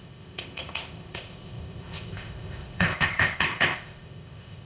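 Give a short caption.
Measuring spoon and spice jar clinking as dried cilantro is measured out and tipped into the skillet.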